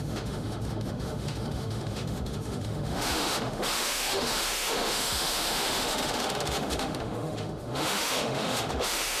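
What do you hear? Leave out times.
2013 Ford Shelby GT500's cammed, supercharged 5.8-litre V8 idling with a rapid pulsing beat, heard close behind the exhaust tips.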